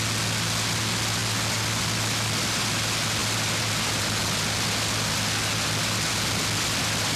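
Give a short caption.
Aircraft piston engines running steadily on test trailers with propellers spinning: a loud, even drone with a deep steady hum under a hissing rush of propeller wash.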